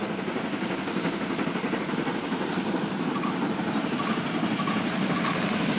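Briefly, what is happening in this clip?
Steam locomotive hauling a train approaching along the line, its running noise growing steadily louder, with birds chirping.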